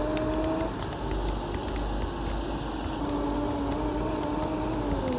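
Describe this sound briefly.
Mercedes-Benz OC500LE bus under way: a low engine rumble with a droning whine that slowly rises and falls in pitch as the bus changes speed, and scattered light rattles.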